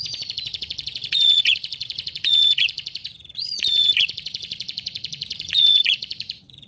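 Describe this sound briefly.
Prenjak songbird singing.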